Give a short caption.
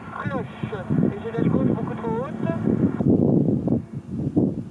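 Extra 300L aerobatic plane's engine droning steadily in the distance, heard under people talking nearby.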